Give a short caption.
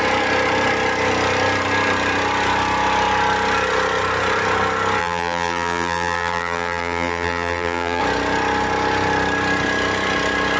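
Small red motor at the stern of a wooden river boat, running steadily under way and pushing the boat along.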